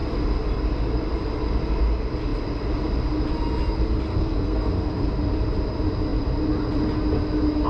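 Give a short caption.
HermeLijn tram running along street track, heard from inside the cab: a steady rumble of wheels on rail with a faint high steady whine.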